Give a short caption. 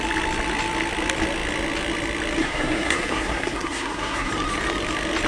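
Mountain bikes rolling over a rough dirt track, heard from a bike-mounted camera: a steady rolling hum with slowly wavering tones from the knobby tyres, and scattered clicks and rattles from the bike and mount over the bumps.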